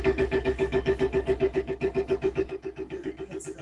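A loud machine running with a steady, rhythmic pulse about nine times a second over a low hum.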